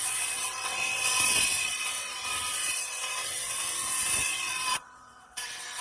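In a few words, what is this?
power tool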